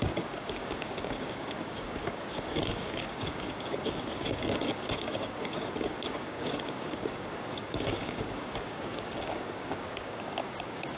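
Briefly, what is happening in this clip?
Close-miked karakane hanakamikiri flower longhorn beetles on a flower head during courtship: a dense, irregular run of tiny clicks and scratches, with a few sharper knocks.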